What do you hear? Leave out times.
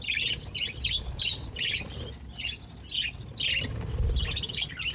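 Budgerigars chirping and chattering: a steady stream of short, high chirps from the flock.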